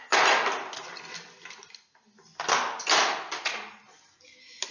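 Toy construction-kit pieces clattering as they are dropped into a tray: a loud clatter about a third of a second in, then another run of knocks between about two and a half and three and a half seconds in, and a small click near the end.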